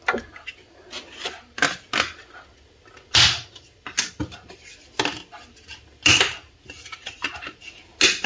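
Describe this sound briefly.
Dry, stiff lasagna sheets being laid into a metal baking tray: irregular sharp clicks and taps as the sheets knock against the tray edge and each other, a few much louder than the rest.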